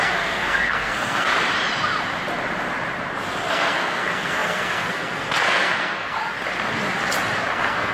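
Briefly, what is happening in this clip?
Ice hockey play in a rink.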